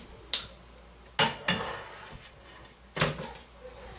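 A frying pan being handled and set down on a smooth-top electric stove: a few clanks and knocks of cookware, the loudest about one and a half seconds in.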